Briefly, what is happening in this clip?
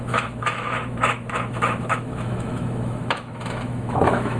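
Small metal and plastic clicks and rattles as a nut is threaded by hand onto an eyebolt through plastic roof flashing and the flashing is handled. The clicks come in short clusters with pauses, over a steady low hum.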